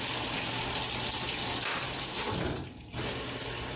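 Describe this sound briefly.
Water running into the drum of a GE GTW720BSN0WS high-efficiency top-load washer as it fills, a steady rush of water over a low steady hum.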